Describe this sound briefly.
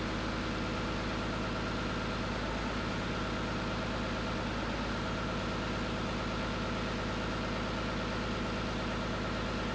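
Caterpillar D3C Hystat dozer's diesel engine running steadily.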